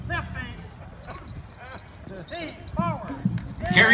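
Short, drawn-out calls from a distant voice, rising and falling in pitch, several in quick succession, over a steady low outdoor rumble.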